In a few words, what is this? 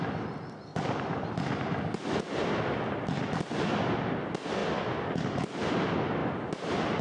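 fireworks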